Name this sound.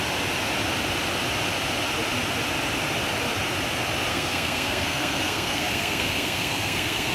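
weir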